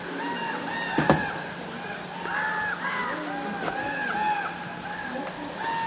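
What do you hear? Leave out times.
A flock of birds calling over and over, many short rising-and-falling calls overlapping one another.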